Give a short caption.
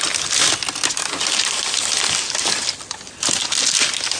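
Hands kneading and squishing butter slime packed with foam beads: irregular bursts of crackling and crinkling.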